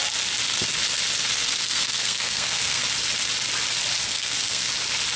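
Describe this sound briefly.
Pork belly and vegetables sizzling steadily on a large flat iron griddle.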